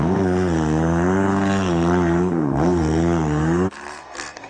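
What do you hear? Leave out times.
Dirt bike engines revving hard, the pitch rising and falling again and again as the throttle is worked.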